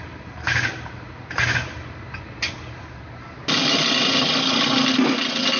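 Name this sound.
hammer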